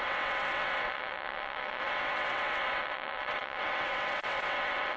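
Data burst from the Cuban numbers station on 11530 kHz shortwave, received on a software-defined radio: a steady buzz of many parallel tones over receiver hiss.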